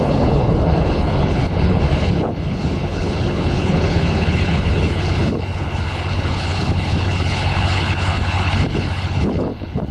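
Continuous rushing rumble from the rockets of a Smerch multiple rocket launcher salvo heading away after launch. The rumble is deep and steady, then wavers and drops off about nine and a half seconds in.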